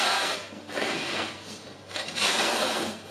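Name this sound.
hand plane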